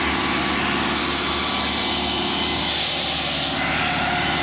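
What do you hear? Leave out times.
Massey Ferguson 385 tractor's four-cylinder diesel engine running hard under heavy load, hauling a trolley loaded with sugarcane.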